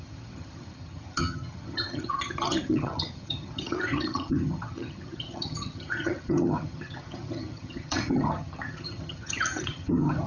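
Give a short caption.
A person drinking from a glass.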